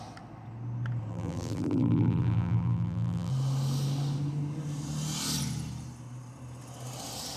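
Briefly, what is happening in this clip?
Road traffic heard from inside a moving car.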